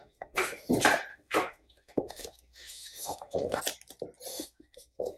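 Scissors snipping the tag off a plush dog toy: a series of short, crisp, irregular cuts with crinkling as the toy and tag are handled.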